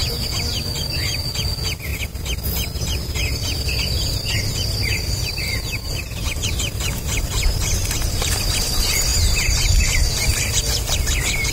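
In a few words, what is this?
nestling birds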